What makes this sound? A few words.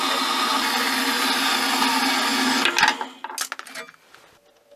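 bandsaw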